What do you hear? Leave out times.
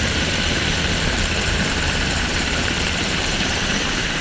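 Sikorsky MH-60T Jayhawk helicopter heard close up, its rotors and turbine engines running steadily with a thin high whine above the noise.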